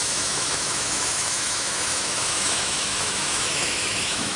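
White wine vinegar poured into a hot cast-iron pan of breadcrumb-topped sardines, sizzling and hissing steadily as it boils off in steam.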